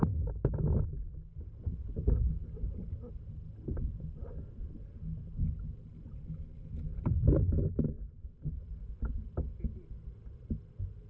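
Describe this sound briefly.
Water lapping and slapping against a fishing kayak's hull in irregular louder bursts, with scattered short knocks and clicks.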